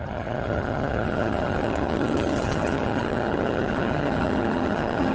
Sound effects > Vehicles
A Tram passes by
Tram, Passing